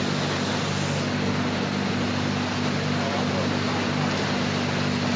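Vehicle driving through floodwater, heard from inside the cab: a steady low engine hum under the rush and wash of water pushed aside.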